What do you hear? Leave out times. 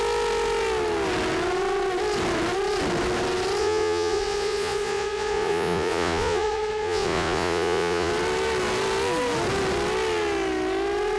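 Quadcopter's Sunnysky 2204 2300KV brushless motors spinning Gemfan 6045 props, heard through the onboard camera: a loud, steady buzzing whine whose pitch rises and falls with throttle.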